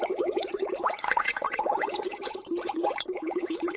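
Water bubbling fast and continuously, a dense run of quick gurgling bubbles over a steady low tone.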